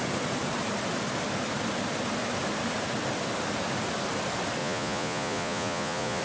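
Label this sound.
waterfall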